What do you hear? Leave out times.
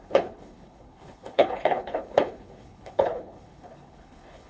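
Hand wrench working a tight shock absorber mounting nut loose.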